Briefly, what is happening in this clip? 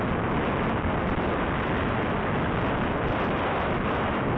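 Wind and road rush on the microphone of a camera riding on a moving motorcycle: a loud, even, unbroken rushing noise with no distinct engine note.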